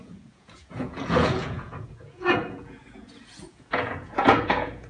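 Classroom chair scraping and knocking on the floor several times as a student gets up from his seat.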